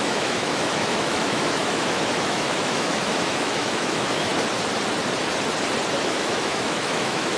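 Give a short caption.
A steady, even hiss that stays unchanged throughout.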